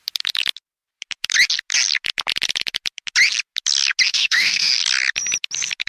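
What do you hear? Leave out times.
Recorded edible-nest swiftlet calls, a swiftlet-house lure call: rapid dry clicking chatter.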